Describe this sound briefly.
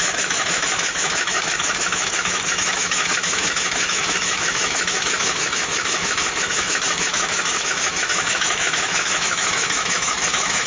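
Massey Ferguson 240 tractor's three-cylinder diesel running steadily to drive a chaff cutter through its PTO shaft.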